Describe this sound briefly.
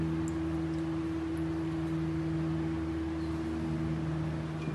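A steady low hum made of a few level tones, with a few faint light ticks.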